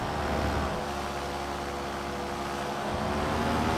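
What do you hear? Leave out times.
Paramotor engine running steadily in flight.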